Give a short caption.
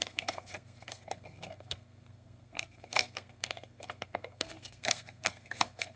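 A sheet of origami paper being folded and creased by hand.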